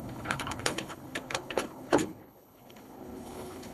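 A boat's fibreglass anchor-locker hatch being handled and shut: a run of light clicks and rattles, then the lid closing with a single thump about two seconds in.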